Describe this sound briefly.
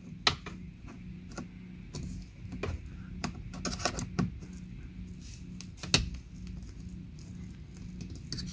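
Plastic pry tool scraping and levering at plastic trim clips.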